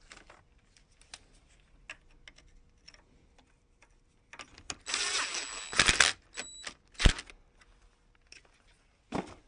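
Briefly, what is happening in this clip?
Hand tools and small metal parts clinking and knocking on a workbench, in scattered short clicks.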